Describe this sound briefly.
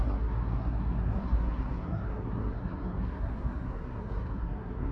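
Steady low rumble of city traffic.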